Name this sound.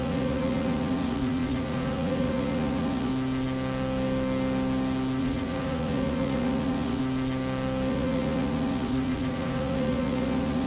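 hum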